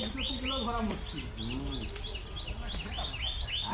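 A bird calling a rapid, steady series of short chirps, each falling in pitch, about five a second.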